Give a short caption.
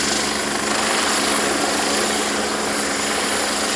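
Helicopter hovering overhead.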